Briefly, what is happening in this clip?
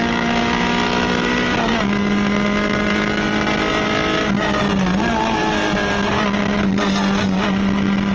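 Peugeot 205 rally car engine heard from inside the cabin under hard acceleration, its pitch climbing through each gear and dropping sharply at each of several gear changes.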